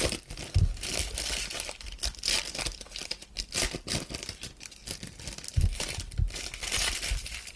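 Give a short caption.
Foil trading-card pack wrappers being torn open and crinkled by hand, an irregular crackling throughout, with occasional soft thumps of handling.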